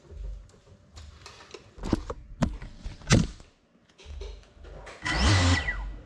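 FPV quadcopter crashing: a quick series of knocks and clatters as it hits furniture and the floor, the loudest about three seconds in. A short, loud, rushing burst with a falling whine follows around five and a half seconds in.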